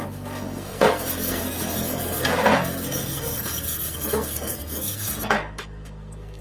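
Rusty steel parts of an old hand bicycle pump being worked apart by hand: a rough metal-on-metal scraping and rubbing that lasts about four seconds and is loudest midway, with a few sharp clinks and knocks near its start and end.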